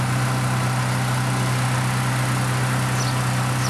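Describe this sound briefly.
Concrete mixer truck's diesel engine running steadily to turn the drum while it discharges concrete down the chute.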